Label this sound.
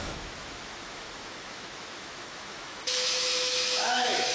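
ambient noise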